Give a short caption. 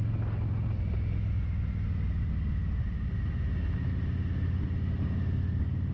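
Harley-Davidson Road King Special's V-twin engine running steadily under way, heard from the rider's seat.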